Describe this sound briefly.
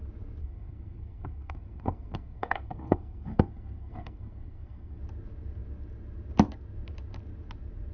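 Pliers clicking and tapping on the master link of a new motorcycle chain while its spring clip is worked at, which won't come off. Irregular sharp metal clicks over a steady low hum.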